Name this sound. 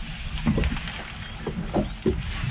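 boat knocks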